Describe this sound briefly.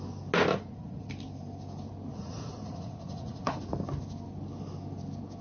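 Knocks from a plastic mesh flour sieve being tapped while sifting flour.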